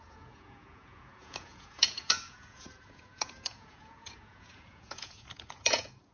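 Hard plastic clicks and taps from a clear acrylic pen case as a nail rhinestone picker pen is handled and fitted into it: scattered sharp knocks, two loud ones a little before halfway, and a quick run of clicks near the end.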